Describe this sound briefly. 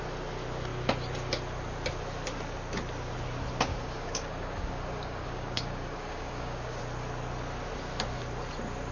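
A steady low motor hum with scattered sharp ticks through it.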